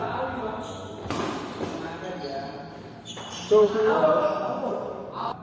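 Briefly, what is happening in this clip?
Badminton play in an indoor sports hall: sharp racket strikes on the shuttlecock, with players and onlookers shouting and calling out loudly between and during rallies.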